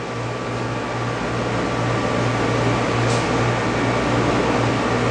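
Tornado-simulator exhibit running: a steady whir of moving air with a low hum as its fan draws a fog vortex up the column. A brief faint hiss comes about three seconds in.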